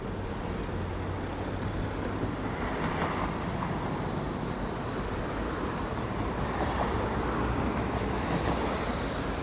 Ukraine / Vinnytsia / project Alley 12,7 / sound #9 / Central bridge